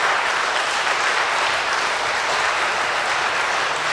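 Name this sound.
applause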